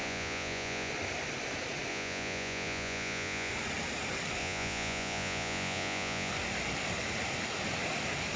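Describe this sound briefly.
River water rushing steadily over a low weir.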